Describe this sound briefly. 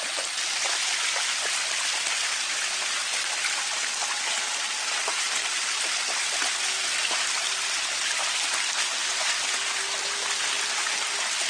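Fountain jets pouring steadily into a shallow pool, a constant splashing with many small drips and plops, and the water stirred by a dog wading through it.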